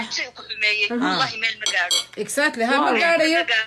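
A person talking in short phrases, broken about two seconds in by a few sharp clinks.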